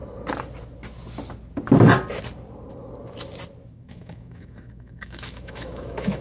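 A hook-and-loop sanding disc being peeled off an orbital sander's pad, with one loud rip about one and a half seconds in and a smaller one near the end, among the rustle and crinkle of paper sanding discs being handled.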